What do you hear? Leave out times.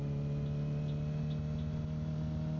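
A 2007 Yamaha R6's inline-four engine accelerating under steady throttle, its pitch rising slowly.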